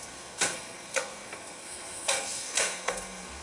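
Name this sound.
hand tool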